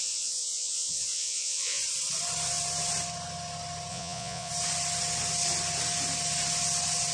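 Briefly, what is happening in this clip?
A steady hiss starts suddenly.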